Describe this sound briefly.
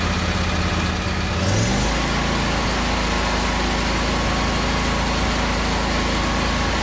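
Husqvarna YTH22V46 riding mower's V-twin engine starting on full choke and running steadily.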